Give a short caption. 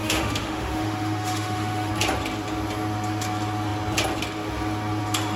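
Hat channel roll forming machine running.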